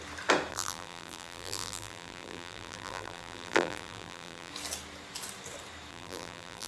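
Eating without hands: scattered chewing and crunching with small clicks, and three sharp knocks of a plate on the table, the loudest just after the start, another a second later and one more about three and a half seconds in.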